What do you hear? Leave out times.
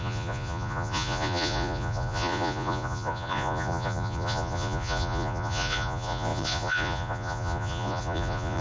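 Watery spinach puree bubbling at a boil in a wide pan, over a low steady hum, with a few light sharp clicks.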